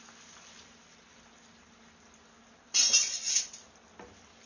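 Pasta cooking water hitting a hot pan of frying diced potatoes, salame and soffritto: a faint sizzle, then a loud sizzling hiss for under a second about three seconds in as the water goes in. A wooden spoon stirring gives a small knock just after.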